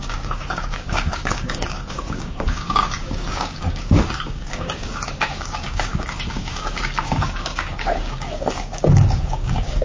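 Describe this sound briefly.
German Shepherd mix eating a raw monkfish: wet chewing, licking and smacking, with many short sharp clicks of teeth on the fish and a few brief squeaks.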